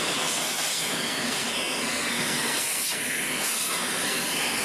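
Electrolux vacuum cleaner running steadily, its nozzle sucking dust from a graphics card's cooling fan; the hissing airflow note wavers up and down as the nozzle moves over the fan.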